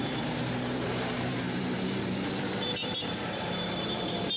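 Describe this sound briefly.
Road vehicle engines running and passing, their pitch rising and falling.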